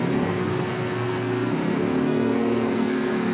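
Motor traffic and car engines running: a steady hum and road noise, with one vehicle's engine note growing louder from about one and a half seconds in.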